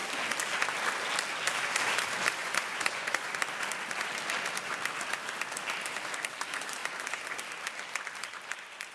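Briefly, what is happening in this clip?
Audience applauding.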